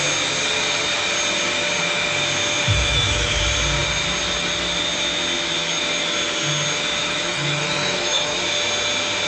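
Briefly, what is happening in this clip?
Dyson DC21 Motorhead cylinder vacuum cleaner running steadily, its floor head on carpet: a constant loud motor whine with a high steady tone.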